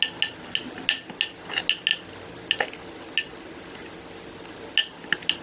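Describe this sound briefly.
A metal spoon stirring a white liquid slime mixture in a bowl, clinking against the bowl's sides.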